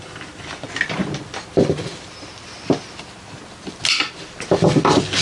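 Scattered clinks and knocks of metal hand tools and engine parts being handled and set down on a workbench, with a sharp clatter about four seconds in and a quick run of knocks a second later.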